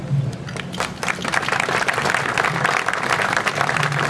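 Crowd applauding: many hands clapping, building up about a second in.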